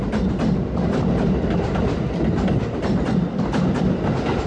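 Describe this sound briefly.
New York City Subway A train pulling out of the station and picking up speed, its wheels clattering rhythmically over the rail joints. It grows steadily louder as the cars pass close by.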